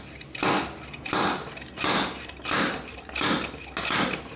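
Slide hammer bearing puller: the sliding weight is driven against its end stop again and again, about seven sharp metal knocks, roughly one and a half a second, each ringing briefly. It is jerking a blind pivot bearing out of a full-suspension bike frame.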